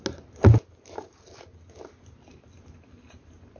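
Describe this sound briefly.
Close-up chewing of a mouthful of fried rice, with faint crunches and small clicks.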